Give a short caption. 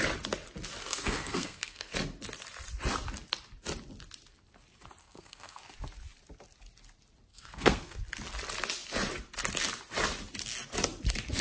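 Hands squeezing, pressing and stretching a large foam-bead slime (floam), the beads crunching and crackling densely. It comes in spells with a few short pauses.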